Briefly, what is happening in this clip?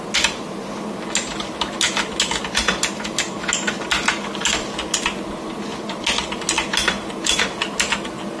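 Clicky blue-switch keys of a Zienstar G696 60% mechanical keyboard being pressed: scattered single keypresses.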